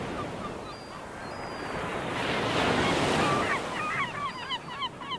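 Surf washing in with wind, one wave swelling loudest about two and a half seconds in, while a flock of birds calls in quick, short repeated notes that grow thickest near the end.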